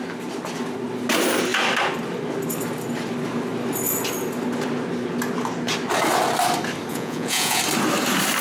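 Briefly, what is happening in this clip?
Metal clanks and rattles as the coin box of a white top-load laundromat washer is opened and its metal coin tray pulled out, in three bunches.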